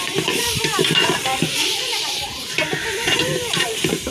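A metal spoon stirring and scraping halwa in an aluminium pot, with irregular clinks and scrapes against the pot. A steady sizzle of the cooking mixture runs underneath.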